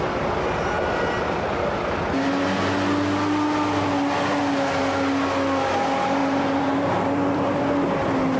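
Heavy military trucks and an armoured vehicle driving past close by, their engines making a dense steady rumble. About one and a half seconds in, a steady droning engine note comes up over the rumble.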